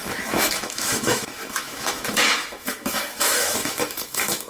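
Packaging being handled close to the microphone: crinkling and crackling with many small clicks, and one sharper crackle about two and a half seconds in.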